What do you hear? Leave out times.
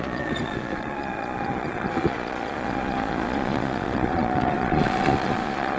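Diesel engines of a motor grader and a single-drum road roller running under load, a steady heavy drone whose pitch shifts as the machines work. The sound changes abruptly several times.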